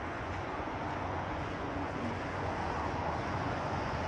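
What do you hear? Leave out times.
Airbus A321 jet engines running as the airliner moves along the runway.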